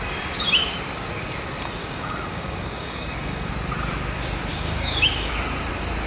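Two short, sharp sunbird calls about four and a half seconds apart, each a quick pair of high notes falling in pitch, over a steady faint background hiss.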